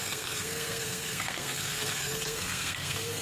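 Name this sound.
pepper mill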